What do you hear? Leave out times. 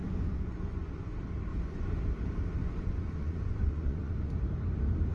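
Road noise heard from inside a moving car: a steady low rumble of tyres and engine, with oncoming cars whooshing past a few times.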